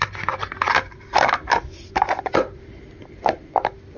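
Hard plastic toy-wheel parts being handled and fitted together: a brown plastic hub cap set against the wheel, giving a series of light clicks and knocks, the sharpest about two and a half seconds in.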